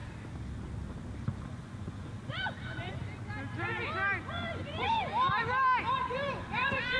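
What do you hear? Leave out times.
Several voices on the sideline of a soccer game, calling out and talking over one another.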